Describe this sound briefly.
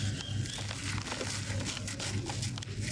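Hands squeezing and crumbling blocks of compressed sand, a dense gritty crunching and crackling of breaking grains, over a steady low hum.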